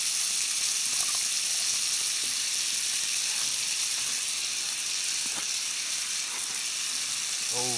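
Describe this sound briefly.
Diced bacon sizzling in a small pot over a gas canister camping stove: a steady, loud frying hiss.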